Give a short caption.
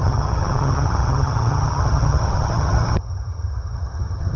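Parkzone P-51D RC plane's brushless electric motor and propeller: a steady high whine with a buzzing hum that grows louder.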